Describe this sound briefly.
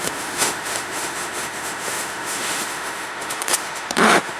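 Hands working the zipped fabric cover of an upholstered chair cushion: a short zipper rasp and several sharp clicks of the zipper pull and handling, with fabric rubbing between them.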